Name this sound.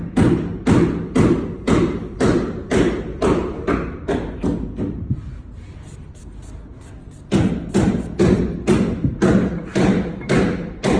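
thumps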